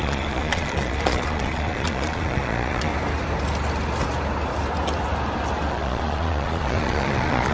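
Steady road traffic noise beside a city street, with a low rumble underneath and a few faint scattered clicks.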